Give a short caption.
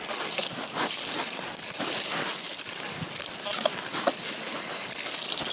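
Dry straw stubble crackling and rustling under footsteps and the sweeping metal detector coil, a dense run of small crunches over a steady high hiss.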